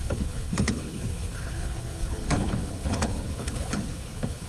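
A few sharp clicks and knocks from fishing rods being handled in a boat's bow rod holders, over a low steady rumble.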